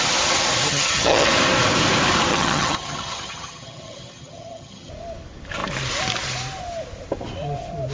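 Watery mixture poured from a steel bowl into a hot karahi holding spices: a loud, sudden sizzle as it hits the hot metal, cutting off about two and a half seconds in. A weaker sizzle and pour follows about five and a half seconds in as the rest of the bowl goes in.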